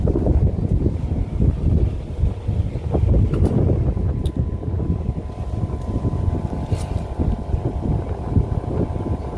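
Wind buffeting a phone's microphone: an uneven, gusty low rumble that rises and falls throughout, with a faint steady tone underneath.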